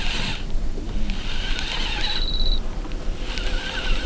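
Wind rumbling and buffeting on the microphone on an open boat, rising and falling in gusts. About two seconds in there is a brief high ticking whir.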